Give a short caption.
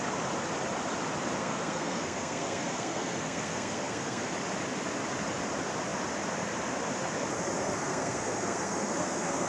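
Shallow mountain stream rushing steadily over rocks and small rapids.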